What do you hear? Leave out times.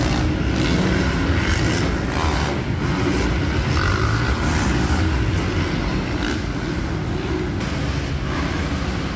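Several supercross dirt bikes running around the track together, their engines heard inside a large indoor arena.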